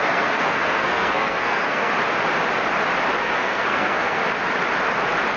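Tennis crowd applauding: dense, steady clapping from a large audience.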